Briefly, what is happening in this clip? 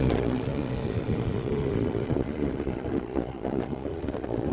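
Motor scooter engine running and revving.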